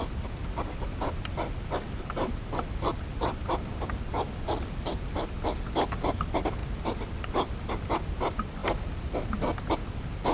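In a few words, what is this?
hedgehog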